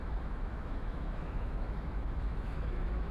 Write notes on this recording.
At the station platform, The train arrives, Walk into the car